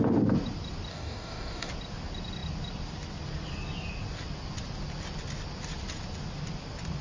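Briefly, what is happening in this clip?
Hand work at an open electrical breaker panel.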